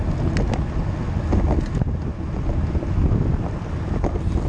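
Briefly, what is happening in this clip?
Wind rushing over the microphone of a camera on a moving road bike: a steady low rumble, with a few sharp ticks and rattles.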